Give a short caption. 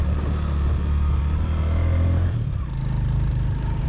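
Motorcycle engine running steadily while riding.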